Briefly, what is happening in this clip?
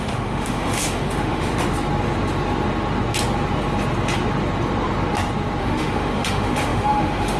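Hobby knife cutting a small slot in a foam wing for a servo wire.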